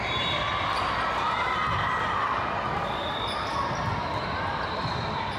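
Gym sounds of a volleyball rally: sneakers squeaking on the court floor and dull thumps of the ball, with voices calling out in the background.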